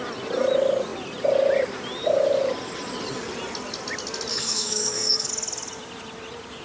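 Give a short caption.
Evening birdsong in the open: scattered high chirps, trills and short warbling phrases from several birds.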